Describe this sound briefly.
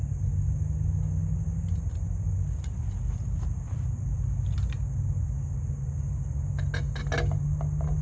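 Steady low rumble with a constant high-pitched insect drone.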